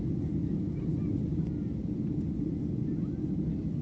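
Cabin noise of a Boeing 737-700 in flight shortly after takeoff, heard from a seat over the wing: a steady low rush of its CFM56-7B engines and airflow.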